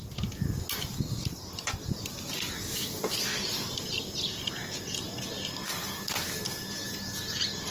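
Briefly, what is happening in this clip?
Sharp, irregular clicks and taps of a small screwdriver on a diecast metal toy car as it is taken apart, about half a dozen over the stretch.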